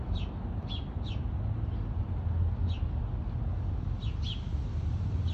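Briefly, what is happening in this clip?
A small songbird giving short, high chirps, about a dozen at uneven intervals, over a steady low hum.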